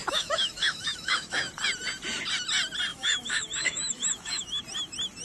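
A cat grooming itself, licking rapidly with about four to five wet licks a second, over a high squeaky tone that rises and falls in time with them.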